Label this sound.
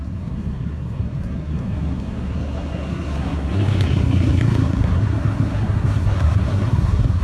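vehicle engine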